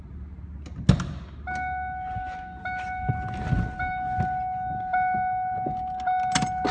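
1992 Ford Mustang GT's door-open/key-in-ignition warning chime repeating about once a second, after a sharp click and with keys rattling. Near the end the starter cranks and the 5.0-litre V8 catches.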